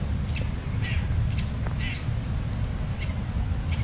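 Outdoor ambience by still water: a steady low rumble with five or six short, high bird chirps scattered through it.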